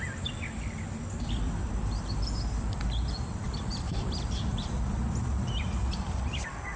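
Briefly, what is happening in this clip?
Small songbirds chirping and twittering in short, scattered calls, over a steady high whine and outdoor background noise.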